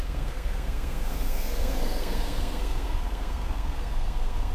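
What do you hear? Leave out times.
Car engine heard from inside the cabin, idling as a low, steady rumble while the car stands still, with other traffic passing outside.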